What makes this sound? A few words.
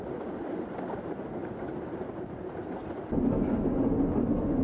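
steam train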